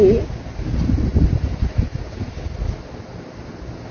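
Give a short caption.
Two sharp snips of hand pruning shears cutting stems on a garden vine.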